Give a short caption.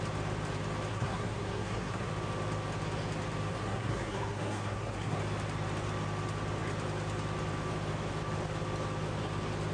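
Ride inside a 1998 New Flyer D40LF transit bus moving at a steady speed: its Cummins ISC diesel engine and driveline give a loud, steady low drone under road noise, with a faint steady whine above it and no change in pitch.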